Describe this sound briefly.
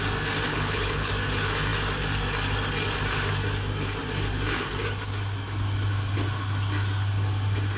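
Electric citrus juicer running, its motor humming steadily while an orange half is pressed onto the spinning reamer.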